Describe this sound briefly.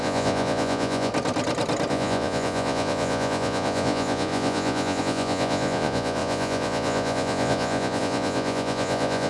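Brother PE800 embroidery machine running, its needle stitching a white fill area with a rapid, even rhythm.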